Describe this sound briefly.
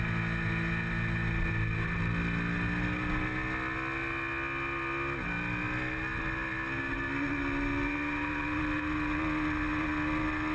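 Kawasaki Ninja 650R's parallel-twin engine at race pace, heard from the bike.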